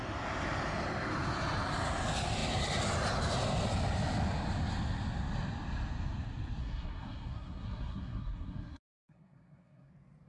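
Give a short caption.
A jet airliner passing close overhead.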